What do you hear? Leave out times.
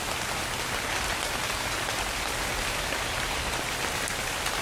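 Steady rain falling, a dense even hiss with scattered sharper individual drop ticks.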